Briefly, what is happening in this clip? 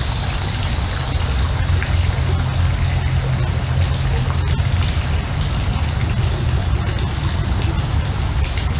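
Creek water trickling and rippling.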